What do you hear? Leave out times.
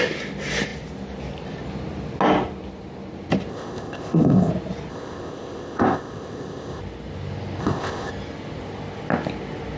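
Metal loaf pans and a glass jar knocking and clinking on a countertop.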